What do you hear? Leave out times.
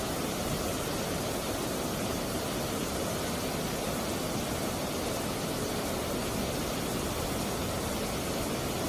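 River water rushing over rocks at a weir, a steady, unbroken rush of white water.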